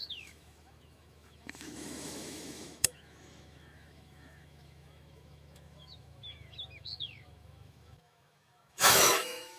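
Small birds chirping in two short runs, a breathy rush and a single click, then near the end one loud sharp report of a PCP air rifle being fired, followed moments later by a short knock.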